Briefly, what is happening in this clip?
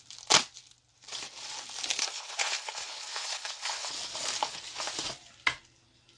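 Plastic packaging being torn and crinkled open by hand in three long stretches, with a few sharp clicks or knocks in between.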